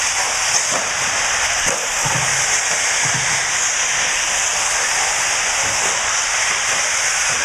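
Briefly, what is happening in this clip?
1/8-scale RC off-road buggies racing on a dirt track: a steady whirring hiss of motors and tyres, broken by a few sharp knocks.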